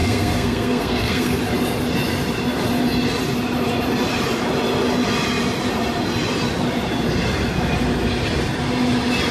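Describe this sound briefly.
Florida East Coast Railway freight cars (autoracks and intermodal trailers) rolling past at speed.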